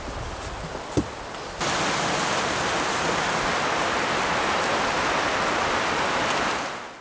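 Steady rushing outdoor noise that starts abruptly about one and a half seconds in and fades out at the end. Before it there is quieter ambience with a single sharp knock about half a second in.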